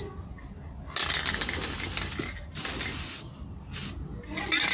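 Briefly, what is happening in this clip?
Aerosol spray paint cans hissing in several short bursts.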